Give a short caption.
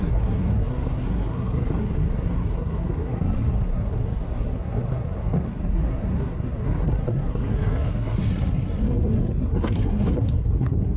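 Fishing boat's engine running steadily, a low rumble with a faint hum, with a few knocks on the deck.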